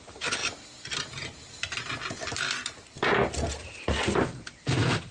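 Side cutters snipping thin nickel-plated battery strapping with a sharp click right at the start. The springy metal strip and its roll are then handled, giving irregular light metallic clinks and rattles, loudest twice after about three seconds.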